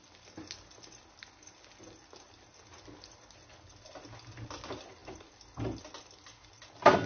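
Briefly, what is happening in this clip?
Egg with tomato and onion frying in a nonstick pan, with a faint steady sizzle.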